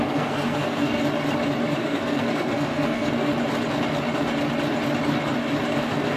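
Motor of a borewell pipe-pulling hoist running steadily under load, with a constant hum, as it lifts the column pipe and submersible pump up out of the bore.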